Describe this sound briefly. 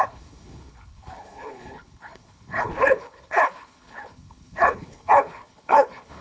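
A dog barking, about seven short sharp barks in spaced bursts, some in quick pairs.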